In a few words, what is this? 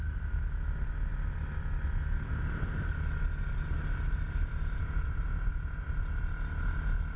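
ATV engine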